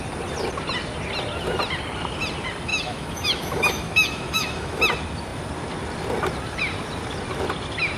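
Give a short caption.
A group of waterbirds calling.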